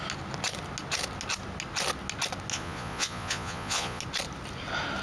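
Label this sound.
fire starter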